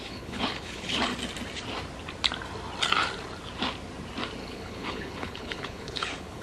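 Close-up crunching and chewing of Quest protein chips, with sharp crunches about twice a second that thin out to softer chewing after about four and a half seconds.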